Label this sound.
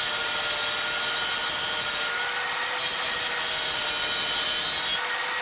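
angle grinder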